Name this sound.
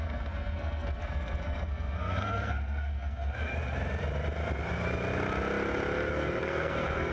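race car engine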